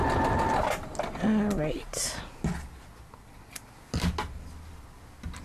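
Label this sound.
sewing machine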